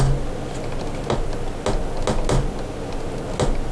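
About six sharp, irregularly spaced clicks and light taps of small hard parts and tools being handled while the RC drift car's front steering linkage is adjusted by hand.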